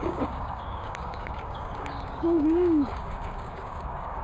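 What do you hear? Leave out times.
Handheld phone recording on grass: footsteps and handling noise over a steady outdoor hiss, with a few sharp clicks.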